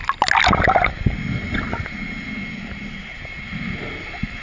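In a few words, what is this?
water splashing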